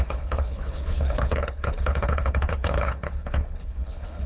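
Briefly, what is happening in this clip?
A car driving over a rough dirt track: a heavy, steady low rumble with frequent sharp knocks and rattles as it jolts over ruts and stones.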